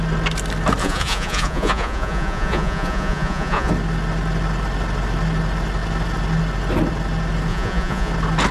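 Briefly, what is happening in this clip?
Pilkemaster firewood processor splitting logs.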